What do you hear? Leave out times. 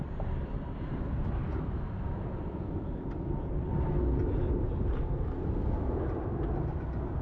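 City road traffic passing alongside a moving bicycle, heard through a handlebar-mounted action camera's microphone with heavy low rumble from wind and riding.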